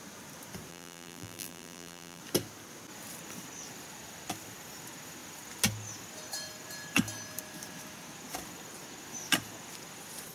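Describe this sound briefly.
Hoe blade chopping into dry, stony soil while a hole is dug.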